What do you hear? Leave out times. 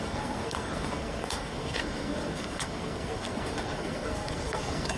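Folded A4 paper airplane crackling as fingers pinch and bend its wing edges: a scatter of short, sharp paper clicks and crinkles, about eight of them, over a faint steady hiss.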